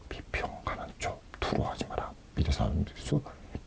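Soft, half-whispered speech from a person muttering to himself.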